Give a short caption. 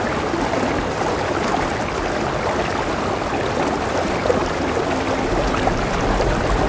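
Heavy rain falling steadily onto standing water, a continuous even splashing hiss.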